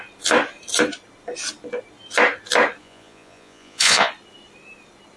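Kitchen knife slicing shallots on a plastic cutting board: sharp chops about twice a second with a few softer ones between, then one louder knock about four seconds in.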